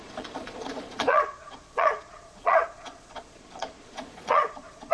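A dog barking in five sharp barks, the first three about 0.7 s apart, then a pause and two more. The dog is barking at what is taken for a chipmunk hiding in a drain pipe.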